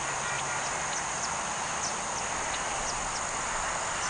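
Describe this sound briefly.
Insects trilling in a steady, unbroken high-pitched tone over a constant background hiss.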